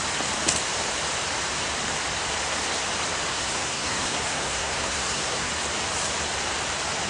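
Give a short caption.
Steady, even hiss of rain falling on the closed plastic roof of an orchard cover.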